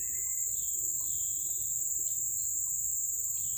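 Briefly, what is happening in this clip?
Steady, high-pitched drone of insects, with short bird chirps scattered through it.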